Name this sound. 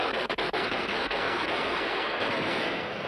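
machine gun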